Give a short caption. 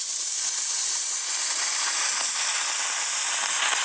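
Plasma cutter cutting through car body metal: a loud, steady hiss that breaks off briefly several times as the cut stops and restarts.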